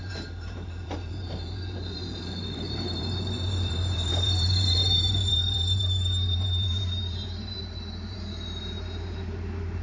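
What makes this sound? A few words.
train wheels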